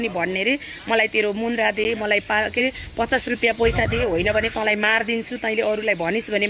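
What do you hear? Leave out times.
A woman talking continuously, with a steady high chirring of insects underneath.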